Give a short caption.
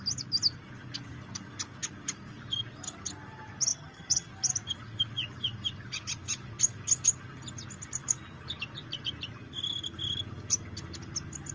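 Kolibri ninja (Van Hasselt's sunbird) calling and singing.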